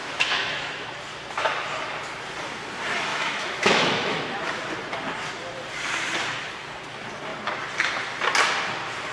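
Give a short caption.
Ice hockey game in a rink: spectators' voices and shouts with sharp knocks of sticks, puck and bodies hitting the boards and glass.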